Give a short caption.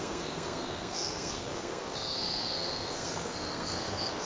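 Birds chirping.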